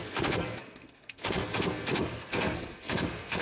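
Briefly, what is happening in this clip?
Machine gun mounted at the roof hatch of an armoured vehicle firing in a series of short automatic bursts, each a quick run of sharp shots, with brief pauses between bursts. Heard from inside the vehicle's cab below the hatch.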